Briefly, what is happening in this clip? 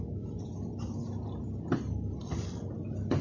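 Steady low indoor background rumble.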